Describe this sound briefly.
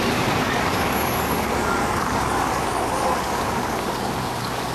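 Steady road traffic noise on a city street, with buses and cars running.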